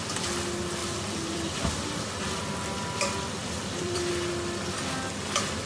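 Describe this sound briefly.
Chicken pieces sizzling as they are stir-fried in a stainless steel pan, with a metal spatula scraping and knocking against the pan a few times.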